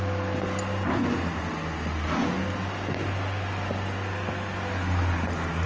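A steady low machine hum with a few dull knocks in the first half.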